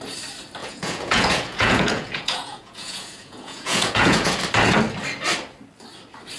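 Wooden handloom clattering as it is worked, with knocks and sliding rubs of wood in two bouts, about a second in and again about three and a half seconds in.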